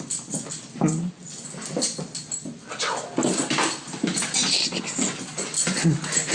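A dog playing with a plush toy, making several short, low vocal sounds amid scuffling and rustling.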